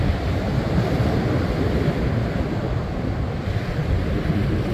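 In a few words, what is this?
ocean waves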